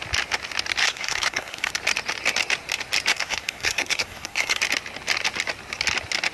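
Foil spice packet crinkling and rustling in the hands as it is shaken and squeezed empty: a dense run of small, irregular crackles.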